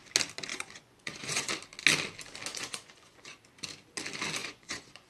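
Irregular clicking and rattling of small hard objects being rummaged through and handled, as when sorting through a pile of paintbrushes.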